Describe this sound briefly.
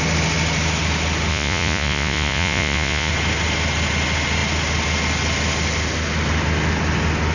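Fire truck engine idling with a steady low hum.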